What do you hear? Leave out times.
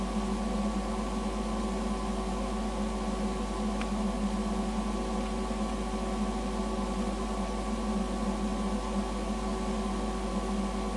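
A steady hum: a low drone with several fixed tones over a faint hiss, unchanging throughout, with a few faint ticks.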